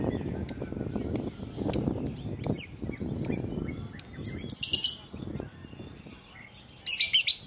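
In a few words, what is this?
songbird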